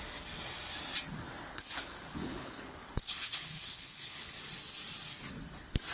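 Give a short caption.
4000 W fiber laser cutter cutting 10 mm metal plate: a loud steady high hiss of the assist gas and the cut at the nozzle.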